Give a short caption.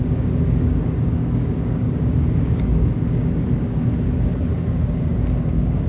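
Jeep Liberty driving steadily on a snow-covered road, heard from inside the cabin: a steady engine hum with tyre and road noise.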